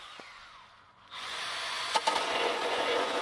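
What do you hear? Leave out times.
Milwaukee M12 Fuel Hatchet 6-inch brushless cordless pruning saw cutting through a 4x6 timber: a steady motor whine over the rasp of the chain in wood.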